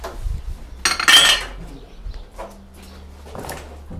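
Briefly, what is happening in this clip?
Porcelain dishes and glassware clinking and clattering as they are handled in a cardboard box. A few separate clinks.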